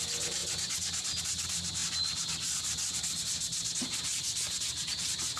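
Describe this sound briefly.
Hand sanding of the painted steel cab panel of an old Isuzu dump truck.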